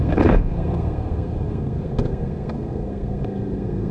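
Kawasaki Ninja SS 150's single-cylinder two-stroke engine idling steadily, with one loud short knock about half a second in and a few light clicks later.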